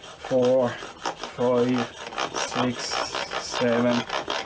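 A plane blade held in a Veritas Mk II honing guide is rubbed back and forth on a water stone, with rhythmic scraping strokes. The guide's cambered roller is tilted to one side to camber the edge, rolling off the blade's corners. Short, low, voice-like tones come about once a second, in time with the strokes.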